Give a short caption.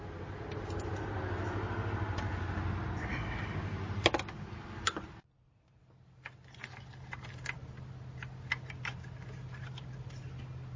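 Metal hand tools clinking and clicking as a socket wrench turns the mounting bolts of a replacement alternator. The clicks come in short, irregular runs.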